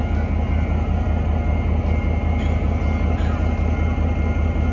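Taiwan Railway R157 diesel-electric locomotive's engine idling steadily with a deep, even rumble, a faint steady whine above it, while the locomotive rides the turning turntable.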